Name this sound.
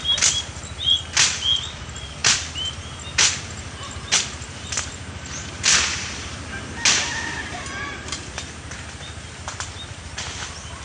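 blade cutting grass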